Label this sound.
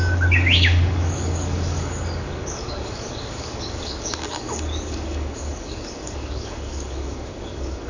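songbird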